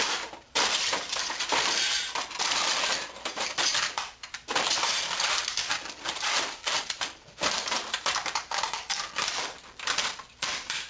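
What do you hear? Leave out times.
Heavy Wesco leather boots stomping and grinding on a wrecked 1980s word processor: its plastic housing and parts crack and crunch under the soles, with broken pieces clattering on a concrete floor in rapid, irregular strikes.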